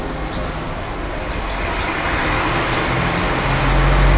Gießen, Deutschland - Vogel und Glocken
A seemingly angry bird, two men greeting each other, in the background church bells ringing and one of the inevitable garden machines passing by. Recorded with a Zoom H4
Giessen, Germany, 1 June